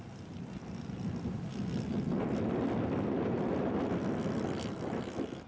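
Wind buffeting the microphone, a rough rushing noise that swells loudly about one and a half seconds in and dies away near the end.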